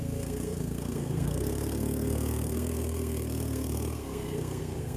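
ATV engine running steadily, getting a little louder partway through and easing off about four seconds in.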